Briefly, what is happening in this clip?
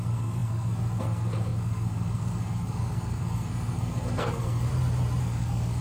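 Car engine running steadily at idle, a low even hum with small shifts as the car is eased forward.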